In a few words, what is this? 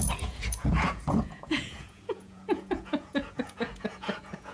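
dog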